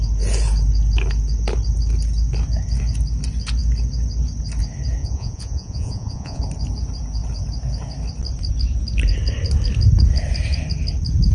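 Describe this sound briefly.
Steady, high-pitched insect chorus, a fast even pulsing trill, with scattered short clicks over it.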